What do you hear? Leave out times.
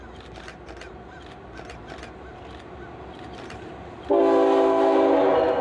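Union Pacific GE diesel locomotive approaching with a low rumble.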